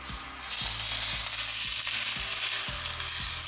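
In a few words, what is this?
sizzling oil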